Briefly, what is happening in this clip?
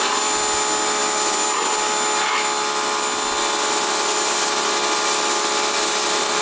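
Pressure washer running with a rotary surface-cleaner attachment spraying a concrete floor.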